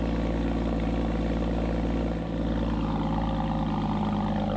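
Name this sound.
car exhaust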